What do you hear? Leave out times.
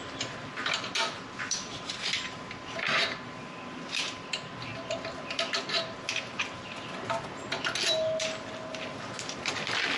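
Camshaft bearing caps on a BMW inline-six cylinder head clinking, metal on metal, as they are popped off and handled one after another.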